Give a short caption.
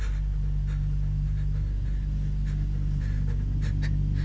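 Low, steady sound-design drone swelling in and holding, with scattered faint clicks and scratchy ticks over it.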